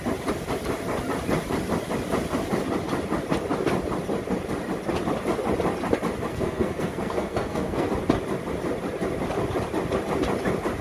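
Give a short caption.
Steam train running on rails, its wheels clattering over the rail joints, with steam hissing.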